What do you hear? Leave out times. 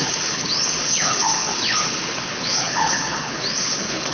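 Birds calling over a steady background hiss.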